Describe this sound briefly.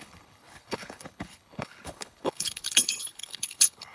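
Metal tools and plow-mount hardware being handled: scattered clanks and knocks.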